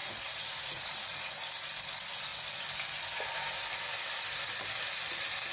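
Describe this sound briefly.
Marinated chicken drumsticks sizzling in hot oil in a nonstick frying pan as pieces are laid in one by one.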